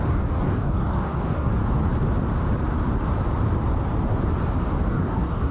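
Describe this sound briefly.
Steady driving noise of a car cruising on a two-lane highway: tyre roar and wind rushing over the microphone, even throughout, with no change in speed.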